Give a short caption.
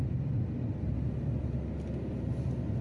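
Steady low rumble of a car's engine and tyres heard from inside the cabin while cruising at highway speed.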